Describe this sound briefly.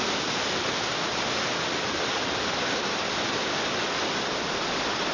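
Ladder Creek's whitewater cascades and falls rushing: a loud, steady roar of water over rocks.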